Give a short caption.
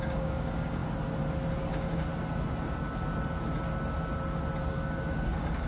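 Inside a Scania N94UD OmniDekka double-decker bus under way: the 9-litre five-cylinder diesel runs at a steady pitch over road noise, with a few short knocks and rattles.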